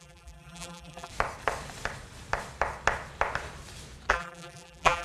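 Chalk writing on a blackboard: a run of sharp, irregularly spaced taps and short strokes as the letters are written.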